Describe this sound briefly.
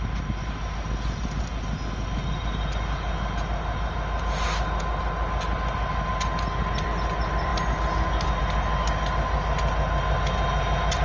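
A freight train led by several diesel locomotives approaching and drawing near.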